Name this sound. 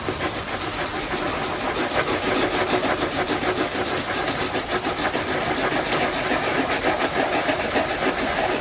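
pencil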